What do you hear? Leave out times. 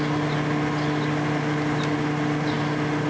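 A 1988 Samsung microwave oven running with a mercury vapor light bulb inside: a steady electrical hum.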